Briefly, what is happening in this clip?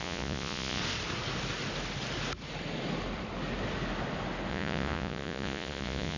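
Steady rush of seawater churning past a moving boat's hull, with wind buffeting the microphone.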